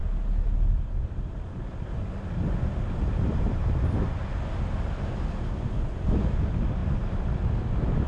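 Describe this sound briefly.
Wind buffeting an outside-mounted dashcam's microphone, an uneven low rumble, mixed with the road and engine noise of a vehicle driving slowly.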